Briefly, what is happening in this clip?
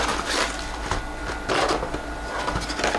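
Plastic shrink-wrap being picked at and torn off a sealed cardboard trading-card box, crinkling and crackling irregularly.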